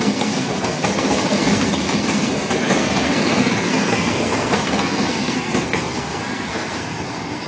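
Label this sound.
train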